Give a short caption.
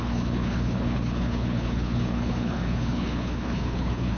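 Steady low drone of running machinery in a steel fabrication shop, made of several fixed low tones that hold unchanged throughout.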